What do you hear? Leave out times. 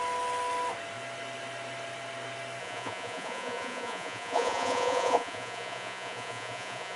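3D printer stepper motors whining through an auto bed-leveling routine.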